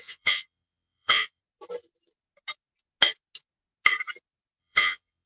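A metal spoon clinking and scraping against a plate and a pot as chopped onions are tipped into the pot of hot oil: about ten short, irregular clinks.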